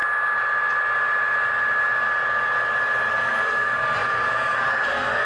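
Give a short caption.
HO scale model train running, a steady whirring hum with a high motor whine.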